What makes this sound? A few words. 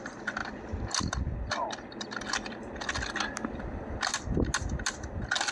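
submachine gun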